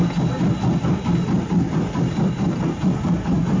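Norfolk and Western #475, a 4-8-0 steam locomotive, running along the line heard up close from the engine itself: a loud, steady, rhythmic rumble pulsing several times a second.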